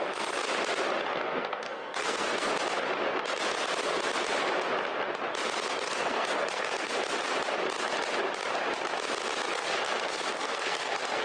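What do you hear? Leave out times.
Fireworks display.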